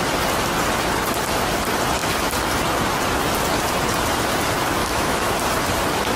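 Steady rain falling: an even shower, with scattered single drops ticking through it.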